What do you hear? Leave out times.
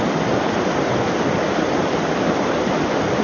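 Steady rush of a mountain creek flowing over a small waterfall.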